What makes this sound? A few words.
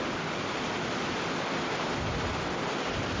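sea waves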